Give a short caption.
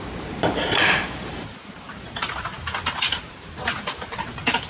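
Kitchen food-prep sounds: utensils clinking against ceramic dishes and a knife cutting through an apple on a plate, heard as scattered clicks and a few longer scraping stretches.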